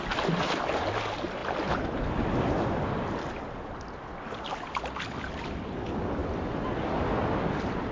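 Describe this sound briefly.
Sea waves washing and breaking.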